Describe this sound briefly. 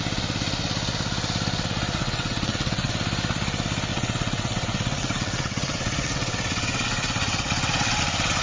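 Two-wheel power tiller's single-cylinder diesel engine running steadily under load as it drives its cage wheels and rotavator through flooded paddy mud.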